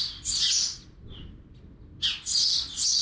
Giassico GO, Italia - Casa Riz
FVG, Italia, 5 April 2013, 18:57